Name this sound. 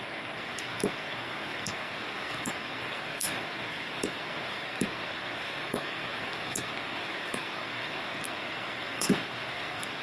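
trading cards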